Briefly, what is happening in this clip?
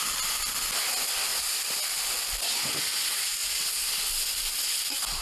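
Crumbled green jackfruit and spice mixture sizzling steadily in hot mustard oil in a metal kadai while it is stirred with a metal spatula.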